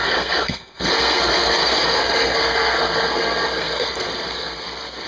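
Cab noise of a fire engine driving through heavy rain: an even hiss of rain and road over the low, evenly pulsing run of the engine, with a steady hum. The sound cuts out briefly about half a second in and grows quieter near the end.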